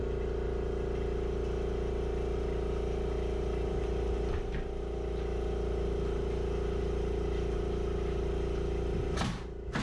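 A motor running with a loud, steady hum. About nine seconds in, a quick run of sharp knocks starts over it.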